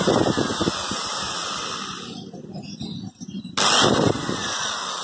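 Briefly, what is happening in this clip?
Electric drill running as a small bit drills holes through the thin aluminium wall of a soda can, in two runs.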